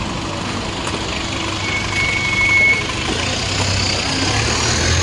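Street traffic: a vehicle's engine hum that grows louder toward the end. About two seconds in there is a single short high beep.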